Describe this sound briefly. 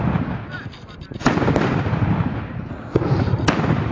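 Carbide shooting: milk churns charged with calcium carbide and water, lit one after another with a torch flame.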